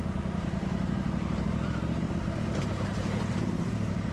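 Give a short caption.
RZR side-by-side engine running at low speed while crawling down a rocky trail. The note stays low and steady.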